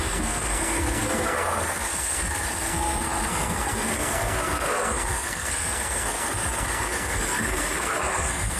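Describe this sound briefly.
Motorcycle running hard as it circles the wooden wall of a wall-of-death drum.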